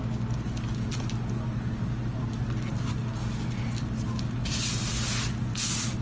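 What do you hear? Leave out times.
Hands crumbling and squeezing powdery balls into loose powder: soft crunching and hissing rustles that come in bursts.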